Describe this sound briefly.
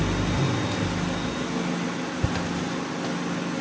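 Steady background hiss and room noise of a phone karaoke recording.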